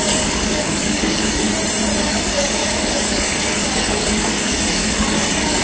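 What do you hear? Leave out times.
A long freight train of covered goods wagons rolling past, a steady noise of wheels on the rails.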